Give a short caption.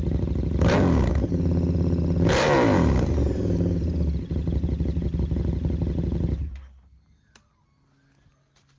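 KTM 1290 Super Duke R's V-twin engine, breathing through an Austin Racing exhaust can and link pipe, idling very loudly and blipped hard several times.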